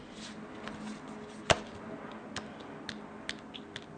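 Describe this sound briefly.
Pages of a paper sticker book being turned one after another.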